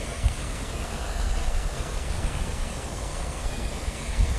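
Wind buffeting the microphone in an uneven low rumble, over a steady hiss.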